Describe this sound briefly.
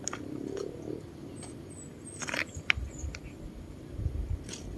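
Footsteps on loose rocks: scattered crunches, clicks and scrapes of stones underfoot.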